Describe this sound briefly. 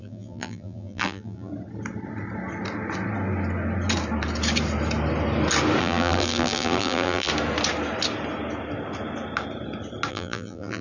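Small clicks and taps with a soft plastic rustle as the thin film sheets of a phone LCD's backlight are handled, slid and peeled apart.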